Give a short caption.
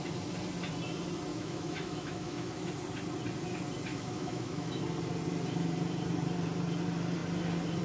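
Food sizzling on a large flat iron tawa griddle, part of the time under a domed steel lid, over a steady low hum.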